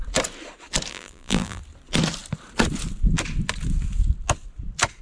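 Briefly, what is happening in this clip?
A nata, a traditional Japanese hatchet, chopping wooden poles.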